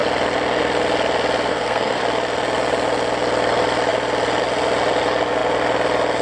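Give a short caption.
Allis-Chalmers 7580 four-wheel-drive tractor's turbocharged six-cylinder diesel pulling hard under load with a multi-bottom moldboard plow. The engine holds a steady pitch and level throughout.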